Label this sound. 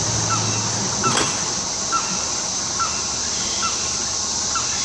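animal calls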